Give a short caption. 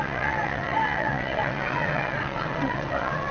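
Indistinct talking in the background throughout, too unclear to make out words.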